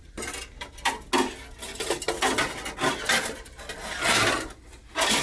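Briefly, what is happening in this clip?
Workshop clatter of hand tools and small metal parts.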